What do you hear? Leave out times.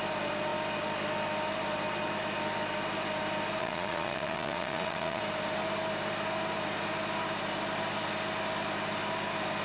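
Semi truck running steadily while its trailer unloads loose bulk material out the back, a steady whine riding over a low engine hum.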